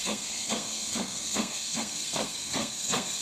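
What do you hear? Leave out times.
BR Standard Class 9F 2-10-0 steam locomotive 92212 pulling away, its exhaust chuffing over a steady steam hiss.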